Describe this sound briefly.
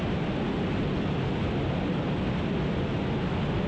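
Relativity Space Aeon R liquid-oxygen/methane rocket engine firing at full thrust: a steady, unbroken rush of noise that holds the same level throughout.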